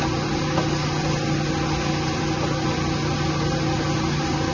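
Steady hum of running machinery: a constant low drone with a few fainter steady tones above it, unchanging throughout.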